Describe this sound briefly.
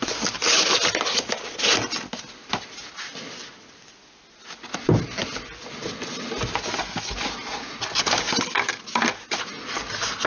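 Cardboard boxes and packaging of a Tactacam 5.0 camera kit being unpacked by hand: irregular rustling and scraping of box lids, paper inserts and foam.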